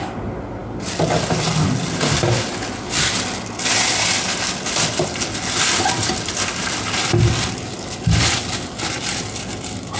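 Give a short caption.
Clear plastic bag crinkling and rustling as hands pull it off a cordless circular saw, with a few dull thumps.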